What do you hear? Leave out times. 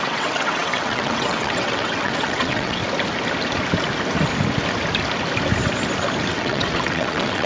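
Shallow rocky stream running over stones and small drops.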